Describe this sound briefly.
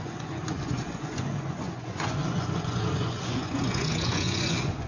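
Power cables and plastic connectors being worked loose inside an open desktop PC, with scattered clicks and rustling over a steady low hum.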